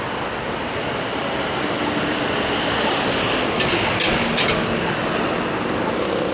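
Steady city street traffic noise, with a few sharp clicks about four seconds in.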